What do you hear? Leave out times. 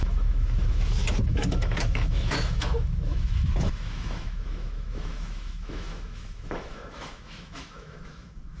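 Footsteps and scattered clicks and knocks from someone walking a stony path and moving around inside an empty stone bothy.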